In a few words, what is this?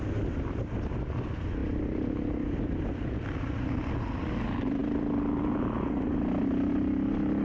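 motorcycle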